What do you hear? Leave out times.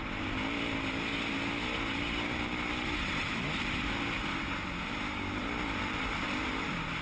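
Off-road motorcycle engine running and being revved up and down as the bike is ridden over rough ground, its pitch rising and falling continually.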